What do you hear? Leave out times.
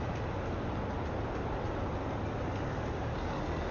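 Motorcycle engine running steadily while riding at cruising speed, with wind rushing over the microphone.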